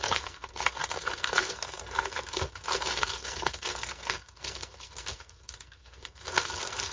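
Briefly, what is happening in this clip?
Thin clear plastic packaging crinkling and rustling as hands open it and slide out a plastic sheet, in irregular crackly handfuls with brief pauses.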